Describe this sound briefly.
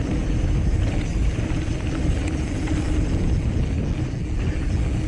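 Cross-country mountain bike riding down a dirt forest trail: a steady rumble of tyres on the ground, with the bike's mechanical rattle.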